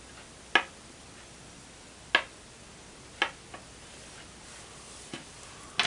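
A plastic game die set down on a wooden tabletop again and again as it is turned to show each face: short sharp clicks about a second apart, a few coming closer together near the end.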